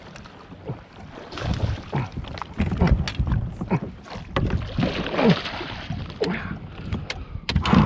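Irregular knocks, clicks and rustling of gear being handled aboard a fishing kayak, with a few short muttered voice sounds and a sharp loud knock near the end.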